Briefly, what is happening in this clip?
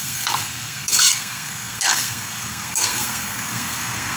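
Metal spatula scraping and clinking irregularly against a metal wok as rice noodles and vegetables are tossed and stir-fried, over a light sizzle and a steady low hum.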